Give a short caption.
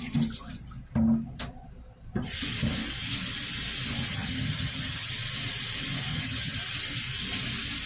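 Kitchen tap running into a sink.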